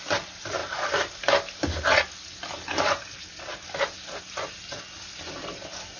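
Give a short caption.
A metal spatula scrapes and stirs through sweet potato slices frying in a wok of hot oil, with sugar going in to caramelise and coat them.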